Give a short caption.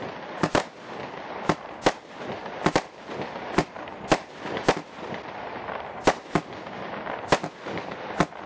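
93-shot 'Street Fighter' consumer fireworks battery (cake) of up to 30 mm shots firing in quick succession.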